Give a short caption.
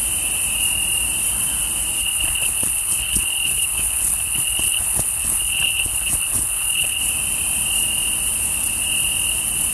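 Night chorus of crickets: a dense, very high chirring with a steady, slightly pulsing trill lower down.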